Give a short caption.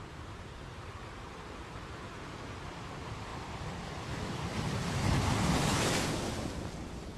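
Sea waves surging and washing in, swelling and fading in slow waves.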